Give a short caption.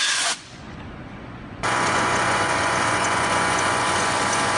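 Tormach PCNC 1100 CNC mill cutting aluminium with an end mill: steady spindle and cutting noise with a coolant hiss, broken into several clips that change abruptly.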